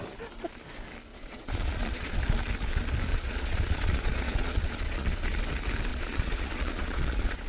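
Bicycle rolling fast over a packed-snow trail: a steady rumble and hiss of wind and tyre vibration on the bike-mounted camera, coming up suddenly about one and a half seconds in and running on evenly.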